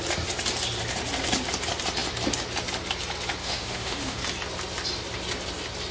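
Dry rub shaken from a seasoning shaker onto pork ribs on a metal baking tray: a quick, irregular patter of fine ticks, over a faint steady low hum.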